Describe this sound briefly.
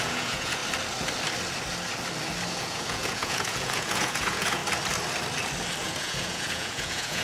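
Battery-powered Plarail toy trains running: the small electric motors whir and the wheels rattle along plastic track in a steady noisy drone.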